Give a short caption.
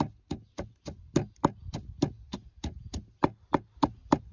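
Steady, rapid chopping.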